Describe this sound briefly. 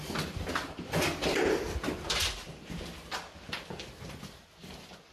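Irregular knocks and scuffs.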